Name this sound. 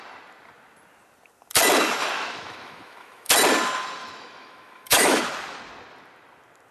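revolver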